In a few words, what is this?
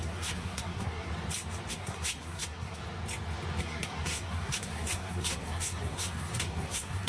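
pepper grinder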